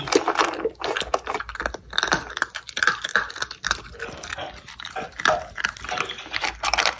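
Scottish Terrier puppy crunching and chewing dry kibble from a stainless steel bowl, a quick irregular run of sharp crunches.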